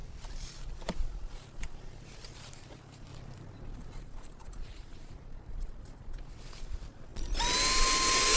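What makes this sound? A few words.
drill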